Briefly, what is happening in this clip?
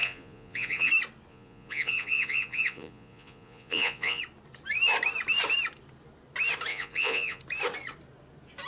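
Very high-pitched, squeaky laughter in about seven short bursts of quick up-and-down chirps, with gaps between bursts.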